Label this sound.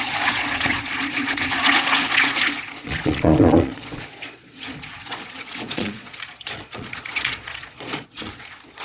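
pouring liquid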